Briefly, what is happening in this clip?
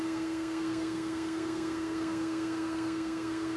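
Takano B201 slitter rewinder running while slitting PE-laminated paper cup stock: a loud, steady mechanical hum with one strong mid-pitched tone and fainter higher tones over a constant rushing noise, unchanging throughout.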